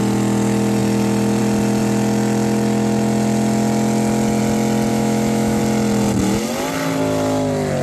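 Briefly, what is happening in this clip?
Car engine revving hard during a burnout with the rear tyres spinning on the pavement.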